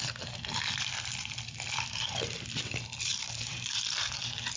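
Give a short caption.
Close-miked biting and chewing of crispy Kyochon Honey Combo fried chicken: crunching of the fried coating.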